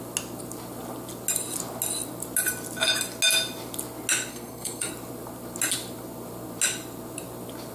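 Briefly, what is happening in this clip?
A metal fork clinking and scraping against a ceramic bowl of food.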